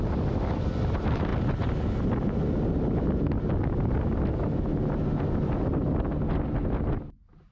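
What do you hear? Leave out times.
Boat motor running steadily at speed, with wind on the microphone and water rushing along the hull.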